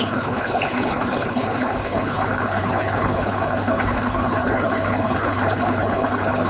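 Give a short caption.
Aquarium water trickling and dripping, with a steady low hum underneath.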